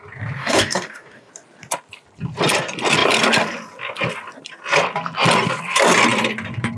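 Irregular metallic clattering and scraping as a walk-behind two-wheel tractor with a plough attachment is handled and shifted, its engine not running.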